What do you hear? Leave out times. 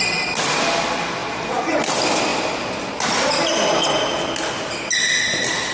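Badminton rackets striking a shuttlecock back and forth in a doubles rally.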